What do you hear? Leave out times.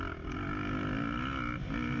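Motocross dirt bike engine heard from on board, revving up and falling back again and again as the bike rides the dirt track.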